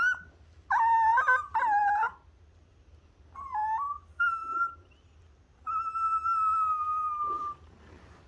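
Long-haired Chihuahua whining and howling: a string of short, high, wavering cries, then one long held howl of about two seconds near the end.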